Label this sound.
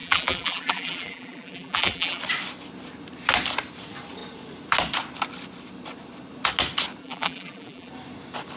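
hole punch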